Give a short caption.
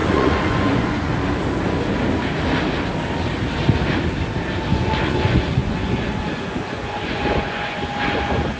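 Jet noise of an Airbus A321neo climbing out overhead: a steady roar with a thin whining tone that slowly falls in pitch as the aircraft moves away.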